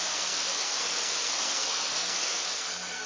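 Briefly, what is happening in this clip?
Artificial waterfall: several cascades of water falling down a rock face into a pool, a steady even rush of falling water.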